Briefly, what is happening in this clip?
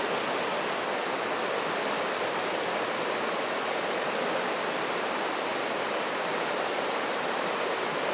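The Dungeness River rushing over shallow, rocky rapids and gravel riffles: a steady wash of running water.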